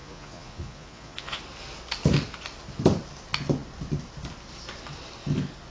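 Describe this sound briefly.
Magnetic wooden building blocks clicking together and being knocked down onto a table: scattered sharp clicks in small clusters.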